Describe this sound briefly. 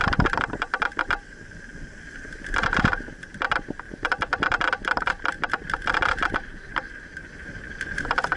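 Mountain bike descending a rough dirt trail, its chain and frame rattling over the bumps as picked up by a camera on the handlebars.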